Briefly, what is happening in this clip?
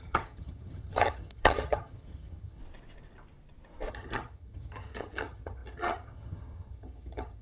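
Small Christmas decorations being handled and set down on a two-tier tray on a table: irregular knocks, taps and rustling.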